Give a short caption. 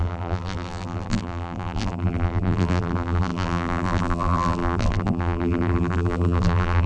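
Shears cutting bait crab on a fiberglass boat deck: scattered sharp clicks and crunches, over a steady low rumble.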